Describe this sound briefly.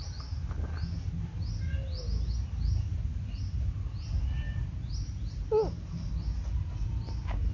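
Small birds chirping.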